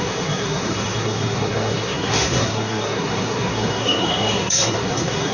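Metal engine parts being handled on a workbench: a sharp click just before four and a half seconds in and a few faint short high rings, over a steady low hum.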